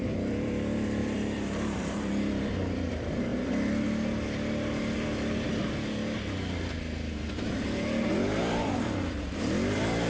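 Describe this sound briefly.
Can-Am Renegade 800 quad's V-twin engine running steadily under way.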